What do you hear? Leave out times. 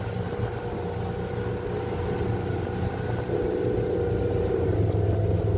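A motorboat's 5.7-litre MerCruiser V8 with an Alpha One sterndrive running under way.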